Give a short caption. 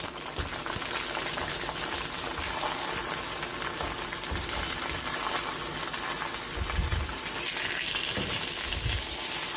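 An egg frying over hard in a nonstick aluminium skillet, its yolk broken and the egg just flipped: a steady sizzle, with a few low bumps as a silicone spatula presses and moves the egg in the pan.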